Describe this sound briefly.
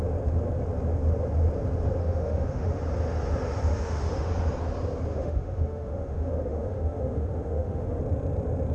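Wind rumbling on a bicycle-mounted GoPro's microphone, with steady road noise from the moving bike.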